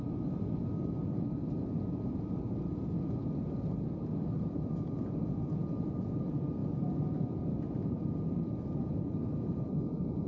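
Steady cabin noise of an Airbus A320 airliner on its descent to land: a dense, even rumble of engines and rushing air, with a faint steady whine above it.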